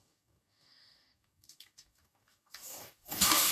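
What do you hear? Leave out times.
Long white twisting balloon being inflated with a hand pump.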